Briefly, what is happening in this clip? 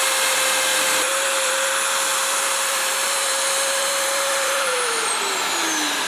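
Milwaukee magnetic drill press with an annular cutter.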